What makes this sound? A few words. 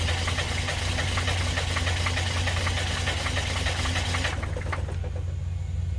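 diesel engine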